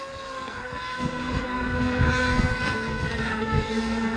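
1/6-scale RC jet ski's brushless electric motor running with a steady high whine that shifts slightly in pitch with the throttle. About a second in the sound turns close up and louder, with water rushing and slapping against the hull under the whine.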